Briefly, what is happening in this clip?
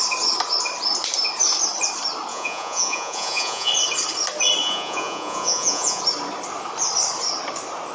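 Rainforest birds chirping: many short, high chirps repeating throughout over a steady background of forest noise.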